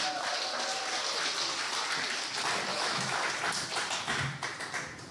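Audience applauding, a steady patter of clapping that fades away near the end.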